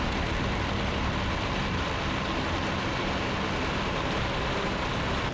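Loud, steady rush of airflow and engine noise from a Lockheed P-38 Lightning's twin Allison V-12 engines, picked up by a camera mounted outside on the tail in flight. About five seconds in it cuts abruptly to a duller, muffled engine drone.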